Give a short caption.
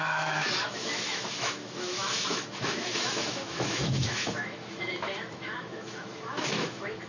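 A cardboard trading-card case handled and shifted on a table.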